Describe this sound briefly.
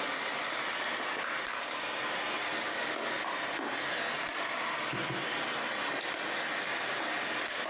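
Stanley electric heat gun running steadily, a constant rush of blown hot air, as it shrinks a plastic bottle onto a balsa canopy plug. A few faint clicks from handling the plastic.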